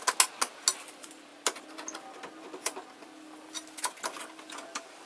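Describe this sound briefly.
MIG welder tacking steel stretcher bars to the stand's square-tube legs.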